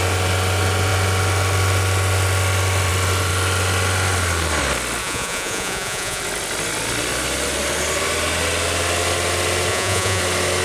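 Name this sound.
car engine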